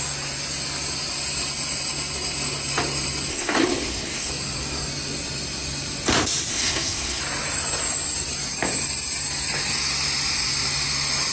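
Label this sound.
rivet gun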